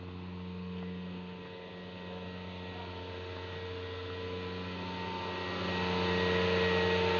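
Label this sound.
vacuum pump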